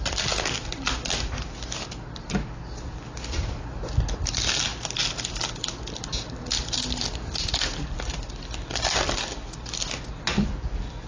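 Foil wrappers of 2020 Bowman baseball card packs being torn open and crinkled by hand, in short irregular bursts of crackling.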